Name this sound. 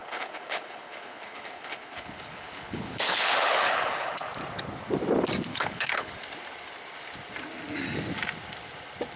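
rifle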